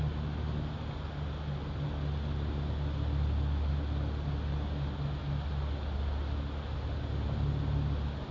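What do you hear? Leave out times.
A steady low engine drone with a constant pitch and no clear starts or stops.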